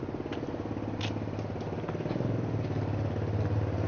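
1945 Harley-Davidson Knucklehead's overhead-valve V-twin idling with an even, steady beat, with a few light clicks over it.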